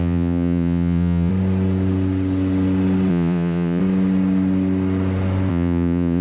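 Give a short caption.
Propeller and engine drone of a twin-engine turboprop in cruise, heard inside the cockpit: a steady hum of several even tones over a constant hiss of engine and air noise.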